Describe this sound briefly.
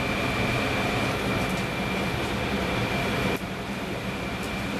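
Steady kitchen hum and hiss around a pot of dark broth boiling on a gas burner.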